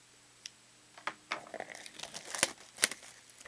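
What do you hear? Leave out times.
Trading-card box wrapping and foil card packs being torn open and handled by hand.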